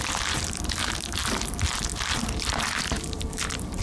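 Chopsticks stirring and lifting sauce-coated instant stir-fried noodles (Nongshim Shin Bokkeutti) in a paper cup: a run of short, noisy strokes, about two or three a second.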